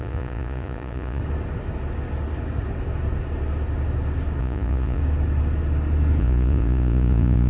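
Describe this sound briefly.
Low engine and road rumble inside a vehicle's cabin as it pulls away and drives off.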